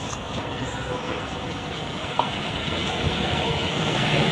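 Indian Railways WAG-9 electric locomotive and passenger coaches running toward the listener. The noise of the wheels on the rails grows steadily louder as the train nears.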